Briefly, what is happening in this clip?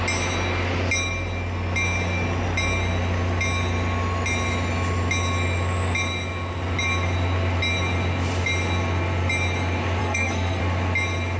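An EMD F40PH-3C diesel locomotive running with a steady low drone.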